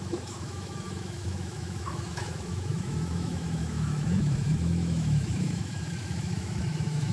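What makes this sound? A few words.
excavator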